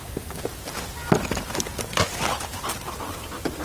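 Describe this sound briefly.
A dog panting as it walks about, with scattered light clicks and knocks.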